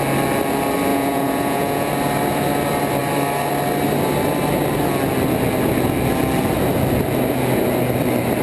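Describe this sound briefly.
Small propeller aircraft's engine running steadily in flight, with wind rushing past the airframe; the engine's pitch shifts slightly up and down a few times.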